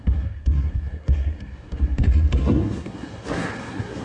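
A series of dull, low thuds, about two a second, dying away after about two and a half seconds.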